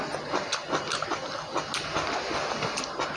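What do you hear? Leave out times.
Close-miked sounds of a person eating.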